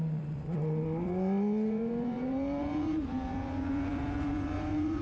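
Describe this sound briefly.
Honda CBR600RR's inline-four engine at high revs, with heavy wind rush.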